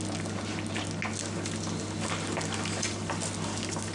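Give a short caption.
Flat-coated retriever puppy scuffling with a toy, making scattered light clicks and taps over a soft crackle, with a steady low hum underneath.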